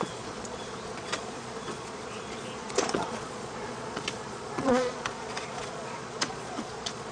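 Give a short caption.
A swarm of Africanized honey bees buzzing steadily around a hive opened up inside a house wall, with scattered knocks and scrapes as the comb is worked out of the cavity by hand.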